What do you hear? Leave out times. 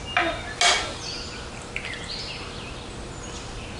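A metal ladle and spoon clinking against a ceramic soup bowl.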